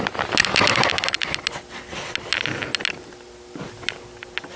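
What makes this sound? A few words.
handling noise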